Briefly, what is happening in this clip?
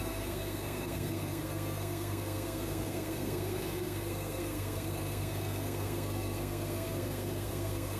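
CNC roll-notching lathe running.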